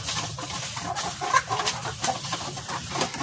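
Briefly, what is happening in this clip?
Flock of hens clucking softly while they feed, with many short clicks and taps scattered through.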